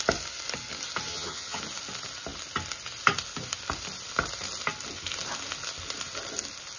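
Diced onion and bell pepper sizzling in oil in a non-stick pot as they sauté, stirred with a wooden spoon that scrapes and taps against the pot now and then.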